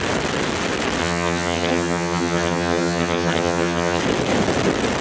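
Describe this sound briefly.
Steady rush of wind and road noise from a car travelling at speed, with the side window open.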